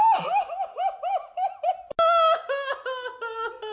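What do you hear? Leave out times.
A woman laughing uncontrollably in high-pitched squeals.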